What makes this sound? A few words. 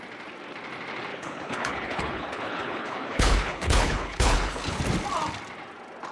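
pistol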